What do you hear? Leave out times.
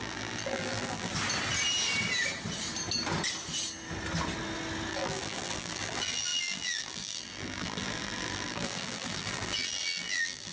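Automatic aluminium hinge-making machine running its punching, chamfering and cutting cycle.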